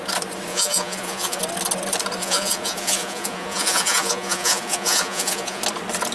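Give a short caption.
Bench chisel paring walnut in a small notch: irregular short scraping and clicking strokes as chips are cut away. A steady low hum sits underneath.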